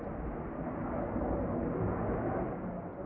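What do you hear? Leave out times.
An airplane flying past.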